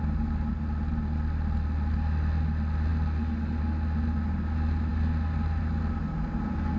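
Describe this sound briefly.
Cessna 182's single piston engine and propeller running steadily at approach power, heard inside the cockpit as a loud, even drone with a deep hum.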